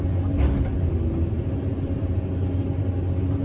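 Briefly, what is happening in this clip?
SANY SY215C excavator's diesel engine running steadily under digging load, heard from inside the cab: a constant low hum with a higher tone that swells and fades as the machine works. Scattered short clicks and knocks sound over it.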